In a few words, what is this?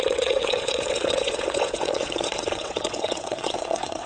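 pouring water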